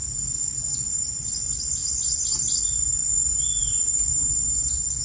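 Insects, crickets by the sound of it, making a continuous high-pitched drone, with short falling chirps and one brief whistle-like call over it about halfway through. A faint low background noise runs underneath.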